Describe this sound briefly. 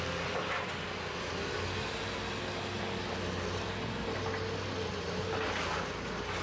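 Cat hydraulic excavator's diesel engine running steadily under load while its demolition grapple tears into a building.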